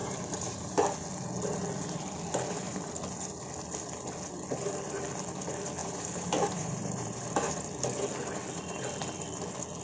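Thick tomato and green-leaf curry sizzling and bubbling in a kadai while a metal spoon stirs it, with a few sharp clicks of the spoon against the pan.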